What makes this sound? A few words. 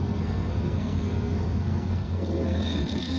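tractor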